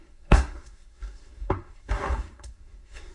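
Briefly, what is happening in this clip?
Gloved hands kneading and scraping homemade playdough in a metal pot, with rubbing and scraping sounds and several sharp knocks.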